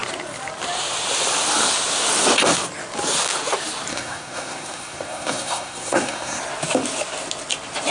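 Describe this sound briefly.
Cardboard outer sleeve sliding off a foam drone case.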